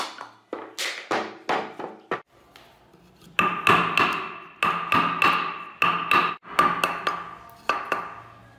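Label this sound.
power tools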